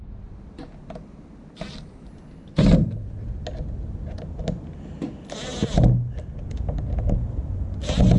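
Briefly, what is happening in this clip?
Cordless drill working in the screw holes of a fin's foot pocket.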